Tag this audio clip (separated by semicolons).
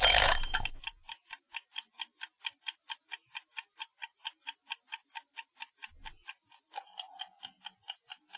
kitchen; OWI; timer